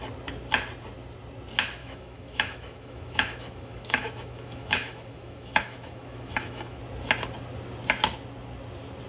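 A kitchen knife chopping a cucumber on a wooden cutting board: a sharp knock each time the blade comes down through the cucumber onto the board, about one a second.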